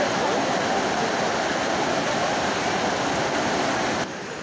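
Floodwater rushing fast over a road in a steady, loud noise of moving water. About four seconds in it drops suddenly to a quieter, duller water sound.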